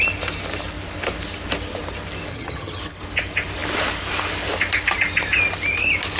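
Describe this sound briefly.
Sharp clicks and knocks of a bipod being handled and fitted onto an airsoft sniper rifle. Small birds chirp a few times in the background.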